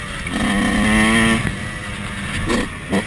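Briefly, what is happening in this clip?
Yamaha YZ125's 125 cc two-stroke single-cylinder engine revving hard under acceleration, its pitch climbing steeply and dropping back again and again as the rider opens the throttle and shifts.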